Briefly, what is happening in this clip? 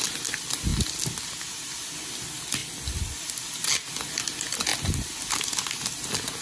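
Foil booster pack wrapper crinkling and tearing as it is opened, in irregular bursts of crackle, with a few soft low thumps of handling.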